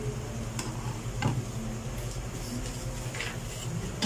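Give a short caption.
Metal spatula and fork stirring meatballs in a wok of boiling broth: a few light clinks against the pan.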